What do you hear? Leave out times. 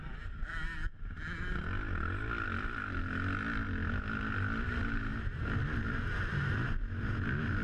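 Motocross bike engine heard on board while riding, revving up and dropping back again and again as the rider accelerates and shifts, under a steady rushing noise.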